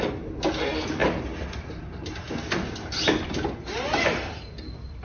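Toyota electric reach truck running: clicks and rattles of its mechanism over a steady low hum, with a motor whine that rises and falls twice.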